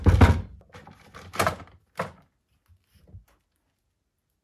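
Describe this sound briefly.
Clunks and knocks of a steel bicycle truing stand (Park Tool TS-4.2) being handled and set into its plastic base on a wooden workbench. They come in several short clusters.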